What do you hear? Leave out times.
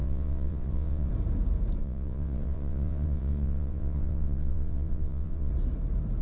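Steady low rumble of a car being driven: engine and tyre noise. There are a few faint ticks, and one short knock late on.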